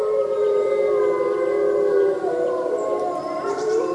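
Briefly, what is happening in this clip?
A pack of wolves howling in chorus.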